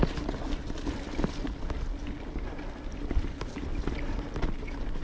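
Trek Supercaliber mountain bike rolling over a rough forest track: steady tyre noise with irregular clicks and rattles from the bike.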